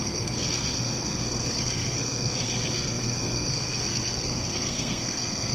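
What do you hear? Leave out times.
Insects chirping: a steady high-pitched trill.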